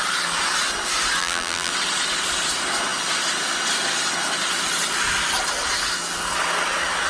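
Portland 1,750 PSI electric pressure washer spraying water, heard as a faint, steady hiss with a low motor hum underneath.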